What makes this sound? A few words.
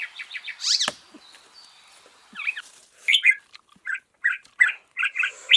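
bird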